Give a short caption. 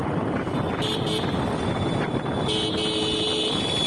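Wind and engine noise from a motorcycle ride through street traffic, with several short vehicle horn honks.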